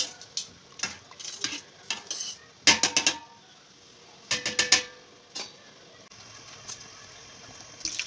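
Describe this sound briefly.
A string of metal pot and utensil knocks and clinks, the loudest two with a short ring.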